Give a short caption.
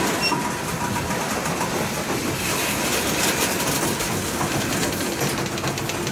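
Freight train of covered hopper cars rolling past close by: a steady noise of steel wheels running on the rails, with repeated clicks as the wheels pass over the rail joints.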